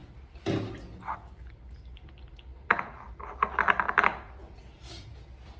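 Kitchen handling noises: a few short knocks and scrapes of utensils and dishes, with a quick run of rattling clicks about three and a half seconds in that lasts under a second.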